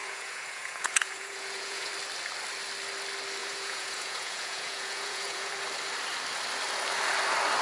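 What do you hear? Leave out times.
Waterside ambience: small waves lapping against a rocky shore as a steady hiss, with a faint low tone pulsing on and off at an even rate and a few sharp clicks.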